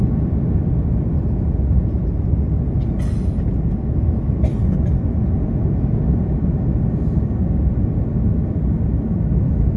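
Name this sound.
airliner cabin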